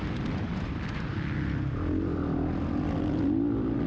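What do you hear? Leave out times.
Several motocross motorcycles racing, their engines revving up and falling back again and again as they overlap.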